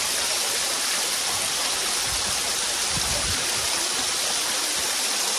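Water from a small artificial rock waterfall splashing steadily over stone ledges, an even rushing sound with no change in level.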